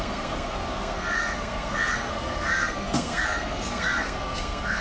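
A crow cawing in a series of six evenly spaced caws, over the steady hum and rumble of slow-moving electric locomotives, with one sharp clank about three seconds in.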